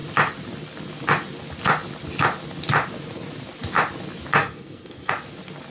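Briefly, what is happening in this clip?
Kitchen knife slicing chili peppers on a wooden cutting board.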